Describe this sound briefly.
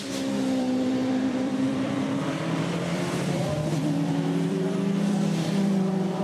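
Several sports saloon race cars running hard at racing speed, passing one after another, their engine notes rising and falling as they accelerate, change gear and go by.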